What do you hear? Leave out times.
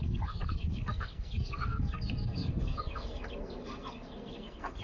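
Chickens at feeding time: many young chicks peeping in quick, short, falling chirps, with some clucking.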